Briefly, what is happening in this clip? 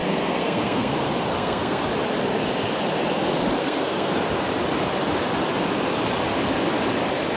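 Fast river rapids rushing over boulders close by: a steady, loud rush of white water.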